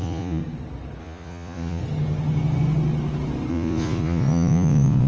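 Car engine running with a steady low hum that grows louder about one and a half seconds in.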